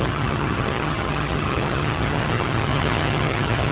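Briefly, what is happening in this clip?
Steady rush of wind and traffic noise while riding a motorbike through busy city traffic, with the engines of the surrounding scooters and cars running.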